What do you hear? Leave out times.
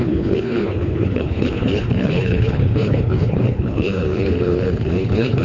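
Dirt bike engines running and revving, their pitch rising and falling unevenly.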